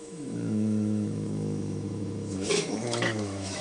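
A man's drawn-out, low hum of thought ("hmmm"), dropping in pitch at the start and then held steady for about three seconds. A single light click of a part being handled comes partway through.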